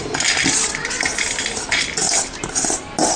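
A steel spoon scraping and clinking against a steel bowl as washed urad and chana dal is scraped out into an aluminium pressure cooker, with a couple of sharp clicks near the end.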